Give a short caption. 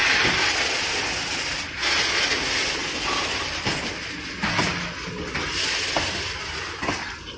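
Loaded BCNA covered goods wagons rolling on the rails.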